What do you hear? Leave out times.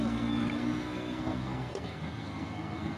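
A motor vehicle's engine running close by, its pitch dipping and rising.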